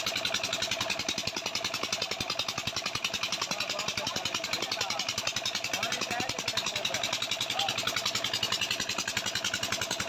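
The engine driving a tubewell pump runs with a rapid, even beat of several pulses a second, and water gushes from the outlet pipe into the concrete tank.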